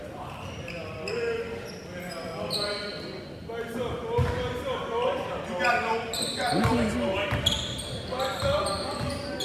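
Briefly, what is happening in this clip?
A basketball bouncing on a hardwood gym floor during live play, with the hollow echo of a large gym.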